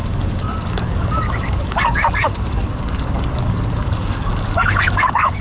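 Greylag geese feeding close by give two short bursts of quick, low cackling calls, about one and a half seconds in and again about four and a half seconds in, over a steady low rumble.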